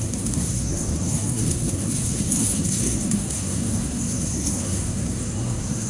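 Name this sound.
insect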